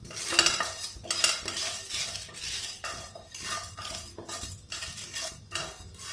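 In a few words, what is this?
spatula stirring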